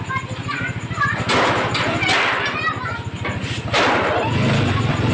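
Small motorcycle engine idling with a steady low pulse, then running louder about four and a half seconds in as it is given throttle.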